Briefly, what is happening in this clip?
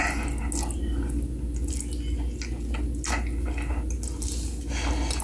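A man chewing mouthfuls of soft spaghetti, with irregular wet mouth and biting sounds over a steady low hum.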